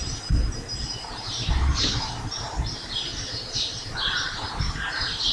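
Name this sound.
bird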